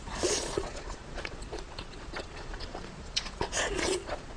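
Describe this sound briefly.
A person biting and chewing close to a clip-on microphone.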